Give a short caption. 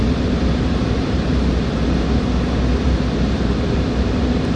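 Steady cabin noise inside an Embraer 195 on approach: the low hum of its GE CF34-10E turbofan engines under the rush of air past the fuselage.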